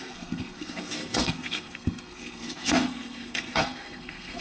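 A few sharp knocks as peeled taro is cut into chunks on a plastic cutting board. The two loudest come about a second and a half apart, with lighter taps after them.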